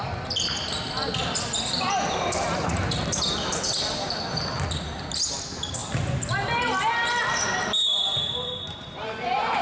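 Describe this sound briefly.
A basketball bouncing on a hardwood gym floor amid players' shouting voices, echoing in a large hall.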